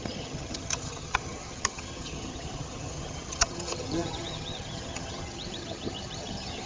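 A flying insect buzzes briefly past the microphone about halfway through, with a wavering pitch, over open-air background noise. A few sharp clicks come in the first half.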